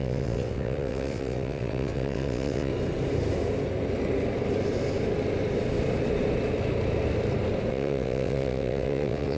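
Motorcycle engine running steadily while riding along a hill road, heard from on the bike, with wind and road noise.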